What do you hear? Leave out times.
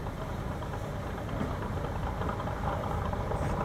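First-generation diesel multiple unit's underfloor diesel engines running as the railcar creeps over a level crossing and passes directly beneath, growing louder as it nears.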